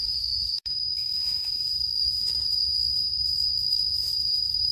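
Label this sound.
insects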